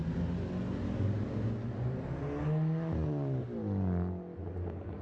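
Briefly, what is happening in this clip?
Volkswagen Golf Mk7 hatchbacks, one after another, accelerating and revving hard.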